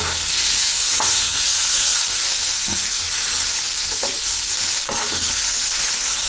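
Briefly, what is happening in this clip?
Sliced onion, capsicum and tomato sizzling steadily on high heat in a non-stick frying pan while a wooden spatula stirs them, with a few sharp knocks of the spatula against the pan.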